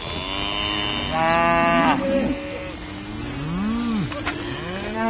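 A herd of cows mooing: several long moos overlapping one another, each rising and falling in pitch.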